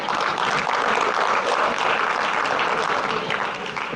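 A church congregation applauding, many hands clapping at once, thinning out near the end.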